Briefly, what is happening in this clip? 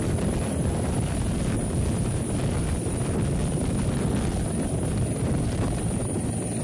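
Turbine helicopter hovering low and settling onto the pad, its rotor and engine running loud and steady.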